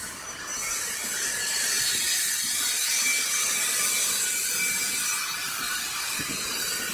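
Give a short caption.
Freight train of open-top gondola cars rolling past, the steel wheels on the rail making a steady rumble with a high, continuous wheel squeal over it.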